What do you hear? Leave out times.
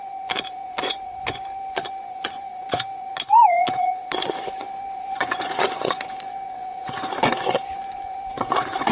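A Minelab GPX4500 metal detector holds a steady threshold hum.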